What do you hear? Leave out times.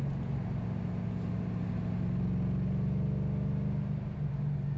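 Holden VH Commodore HDT Group Three V8 engine running steadily at a cruising pace, heard from inside the cabin.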